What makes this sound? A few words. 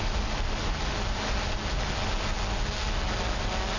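drone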